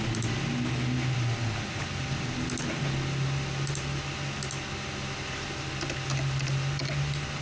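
Computer mouse button clicks, scattered single clicks at first and then a quicker run of them over the last two seconds, over a low steady hum.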